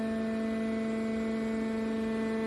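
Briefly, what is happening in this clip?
Hydraulic power unit of a steel baler shear running: a steady hum that holds one even pitch.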